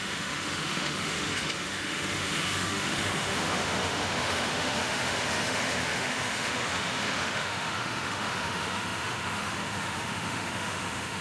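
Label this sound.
tractor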